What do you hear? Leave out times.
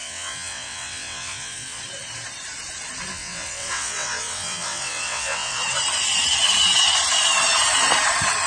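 Toy model train running on plastic track.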